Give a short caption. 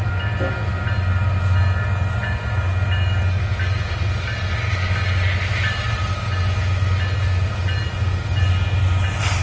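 Union Pacific diesel freight locomotives running past, a heavy steady engine rumble, with a bell ringing in an even repeating pattern that grows plainer as the lead unit nears.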